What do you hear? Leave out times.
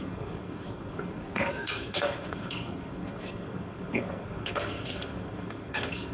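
A steel spoon clinking against a steel bowl and a steel mixer-grinder jar as soaked almonds are scooped out of water and dropped into the jar: scattered, irregular clinks and taps, a few of them ringing briefly.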